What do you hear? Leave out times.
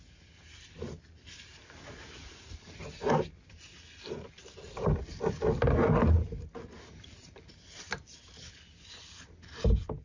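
Bristle brush scrubbing a rusty axe head in a shallow tray of liquid.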